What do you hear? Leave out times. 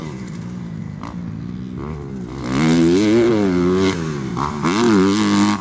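Motocross bike engine running hard on the track, heard on board with heavy wind noise on the microphone.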